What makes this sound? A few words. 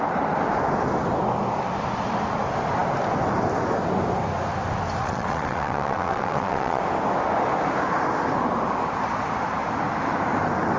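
road traffic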